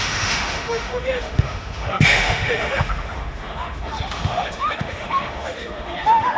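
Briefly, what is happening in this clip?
Football being kicked and bouncing on artificial turf, with thuds at irregular intervals and players calling out across the pitch.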